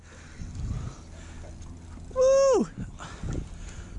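A single high vocal cry a little over two seconds in, held briefly and then falling steeply in pitch, over a low steady background rumble.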